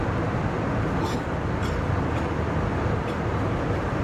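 Steady cabin noise inside an Airbus A320 airliner: the even rush of its engines and air, with a few faint light ticks in the first half.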